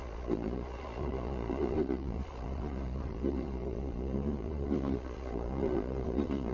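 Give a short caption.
ET122 diesel railcar running along the track, heard from the driver's cab: a steady engine hum under a rumble of wheels on rail, with occasional short clicks.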